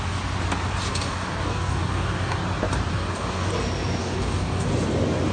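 Steady low mechanical hum of background shop machinery, with a few light clicks from handling the metal oil filter housing.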